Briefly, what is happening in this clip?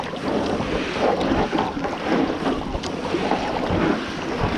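Kayak paddle dipping and pulling through calm sea water, with splashes and drips off the blades and wind buffeting the microphone.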